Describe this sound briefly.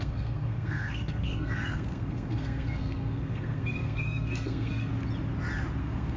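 A bird calling repeatedly, short harsh calls mostly in pairs.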